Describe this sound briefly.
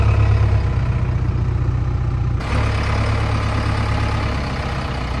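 JCB 3DX backhoe loader's diesel engine running steadily.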